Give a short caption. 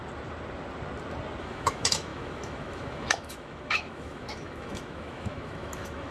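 Eating at a meal of noodles and crab: scattered sharp clicks and taps of utensils and food handling.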